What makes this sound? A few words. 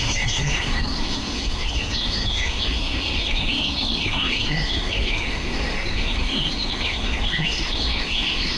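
goat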